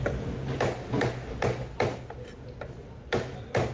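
Heavy fish knife chopping a pomfret against a wooden block: a series of sharp chops, mostly in pairs about half a second apart, with a short pause midway.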